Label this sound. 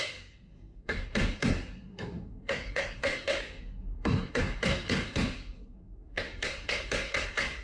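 hammer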